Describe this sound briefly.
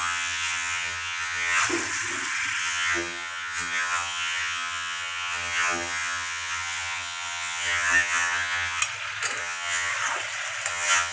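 Meat pieces frying in hot masala in a black wok, sizzling steadily while a metal spatula scrapes and stirs against the pan.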